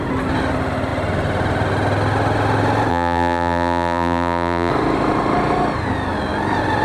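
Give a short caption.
Motorcycle engine running steadily while riding along a road, heard from on board, with its pitch drifting gently up and down as it speeds and slows, over road and wind noise.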